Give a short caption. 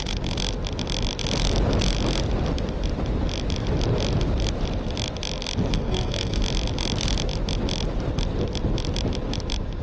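Wind buffeting an action camera's microphone as a road bicycle coasts downhill at about 40 km/h, with frequent sharp rattling clicks from the bike and camera mount over the road surface.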